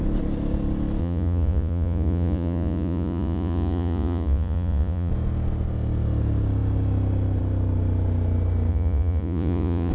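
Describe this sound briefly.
Aprilia Tuareg 660's 659 cc parallel-twin engine, heard from the rider's seat, pulling under throttle. Its note climbs in pitch and drops sharply at each gear change, several times over.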